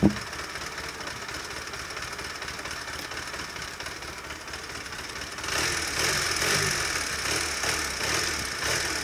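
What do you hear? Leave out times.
Honda CD125T's small parallel-twin engine running at idle with a mechanical rattle.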